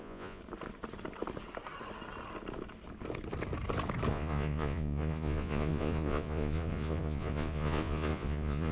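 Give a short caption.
Electric mountain bike riding over a rough, rocky trail.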